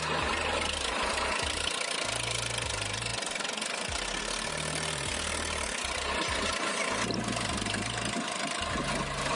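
A tractor engine running steadily at idle.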